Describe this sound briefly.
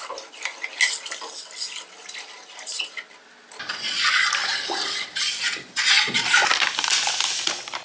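Hot-bluing salts (potassium nitrate) poured from a plastic bag into water in a stainless steel pot and stirred.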